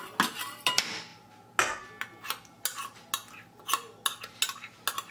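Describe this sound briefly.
Metal spoon scraping butter out of a glass bowl: a run of light clinks and taps.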